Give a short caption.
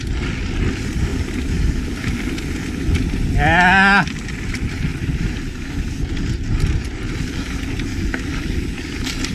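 Mountain bike ridden along a dirt forest singletrack, heard from on the bike: a steady rumble of tyres and trail with wind noise, broken by occasional sharp knocks as the bike goes over bumps.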